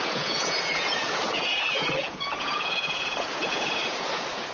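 Aboard a wooden sailing brig under way: a steady rush of wind and water with many short, high-pitched squeaks and creaks from the rigging, loudest about one and a half seconds in.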